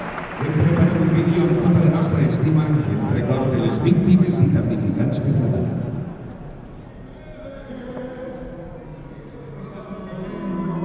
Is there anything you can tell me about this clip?
Soundscapes > Urban
#10:55 minuto de silencio por las víctimas de la DANA. #22:25 Primer gol del Valencia (Tárrega; minuto 8 de partido) #28:20 Primer "gol" del Betis (En propia de Hugo Duro; minuto 14 de partido) First part of the match played by Valencia C.F. in Mestalla Stadium. It was a post Dana match, against Betis. Valencia won 4 to 2. You can hear the minute of silence. Recorded using the Sony PCM M10 internal mics in Low Gain setting. With gain between 2 and 3. I still had to tweak the hottest parts with Izotope RX 11. ····················································· Primera parte del partido del Valencia C.F. en el Mestalla. Partido post DANA, contra el Betis. Ganó el Valencia 4 a 2. Se escucha el minuto de silencio. Grabado con los micros internos de la Sony PCM M10 en configuración LOW Gain. Con la rosca entre el 2 y 3. Aún así he tenido que de clipar algún momento con el Izotope RX 11. Exportado en Protools a 16bits para poder subirlo aquí (limita a 1GB).
soccer, valencia, ambiente, Mestalla, estadio, dana, ambient, futbol